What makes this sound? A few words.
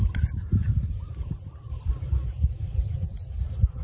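airgun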